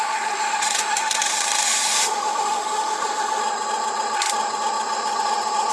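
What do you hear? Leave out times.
Huina 1592 RC excavator's electric motors and gearboxes whining steadily as the boom, arm and turret are worked.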